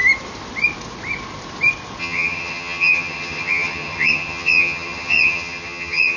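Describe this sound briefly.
Black-headed caique calling.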